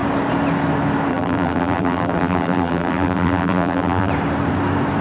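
SMART Nippon Sharyo diesel multiple unit's diesel engines running as the train departs, a steady drone with a constant hum.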